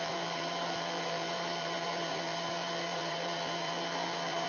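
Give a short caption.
Steady machine hum, like an electric motor or blower running continuously: a low drone with a faintly pulsing higher tone and a thin high whine over a noisy rush.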